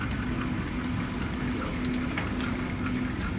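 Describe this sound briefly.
Scattered small clicks and crinkles as ECG lead wires are unsnapped and adhesive electrode pads are peeled off a patient's chest, over a faint steady low hum.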